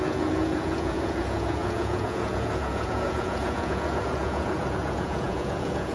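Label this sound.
die-cutting machine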